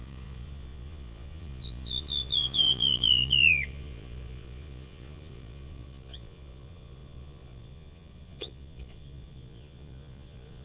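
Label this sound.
songbird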